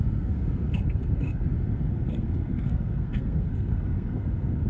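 Steady low rumble inside a car, with a few faint short clicks while a man drinks from a bottle of ginger drink.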